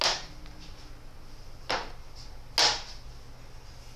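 Metal bench scraper chopping a log of walnut sablé dough into pieces, knocking on the granite countertop three times, the last knock the loudest.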